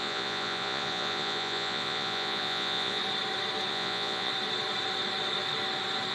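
Laser cutter running as it cuts small squares out of a thin wooden sheet. It makes a steady whir with a constant high whine over it.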